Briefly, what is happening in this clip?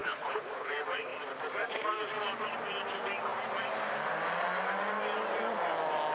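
A pack of folkrace cars' engines revving hard as the heat gets under way.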